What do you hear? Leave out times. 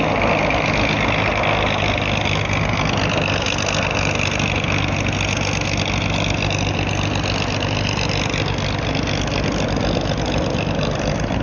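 Sikorsky S-92A helicopter in departure flight: the steady beat of its main and tail rotors with the whine of its twin turboshaft engines.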